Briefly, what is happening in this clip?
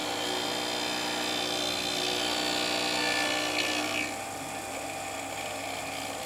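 CNC milling machine running with an end mill cutting the vanes of a pump impeller: a steady motor hum throughout.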